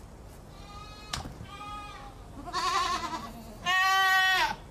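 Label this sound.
goat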